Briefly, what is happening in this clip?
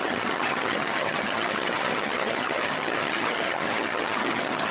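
Stream water flowing in a steady, even rush with no breaks or changes.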